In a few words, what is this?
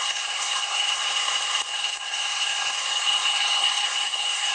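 whine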